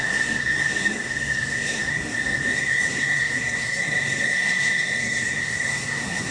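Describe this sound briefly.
F-14 Tomcat jet engines on a carrier flight deck.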